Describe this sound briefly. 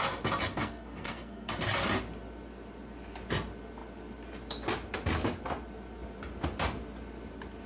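A run of irregular sharp clanks and knocks as parts, including the front reel glass in its frame, are fitted back onto an IGT S+ slot machine cabinet.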